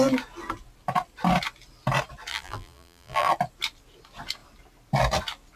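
Hot-glue gun and cardboard being handled on a craft table: a scattering of short, irregular clicks and taps, with a brief wordless voice sound at the very start.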